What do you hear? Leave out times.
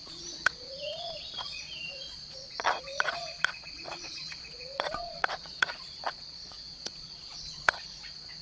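Insect chorus: a steady high-pitched drone.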